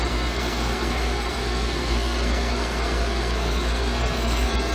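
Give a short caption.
Steady machine hum from the Syil X7 CNC mill while the table is jogged for a test-indicator sweep of the vise jaw: a low drone with a few steady tones above it, unchanging throughout.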